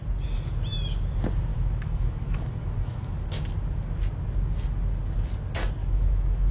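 Steady low rumble of idling diesel truck engines, with a few scattered clicks and knocks and a brief high squawk about half a second in.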